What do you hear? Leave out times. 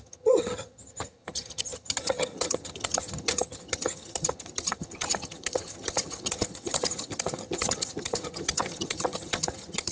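Jump rope skipping on pavement: quick, steady clicks of the rope slapping the ground and the landings.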